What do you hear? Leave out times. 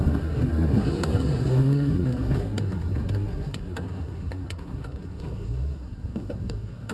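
Off-road truck's engine running and revving as it drives over a rough dirt track, with its pitch rising and falling several times and scattered knocks and rattles from the body bouncing.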